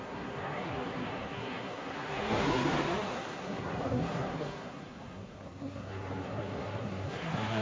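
Ocean surf breaking and washing up a sandy beach, swelling loudest about two and a half seconds in and again near the end.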